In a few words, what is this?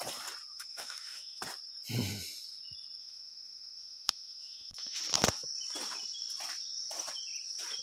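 insects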